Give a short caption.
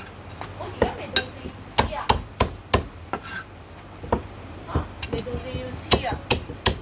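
A heavy Chinese cleaver chopping a cooked chicken, bone and all, on a thick round wooden chopping block.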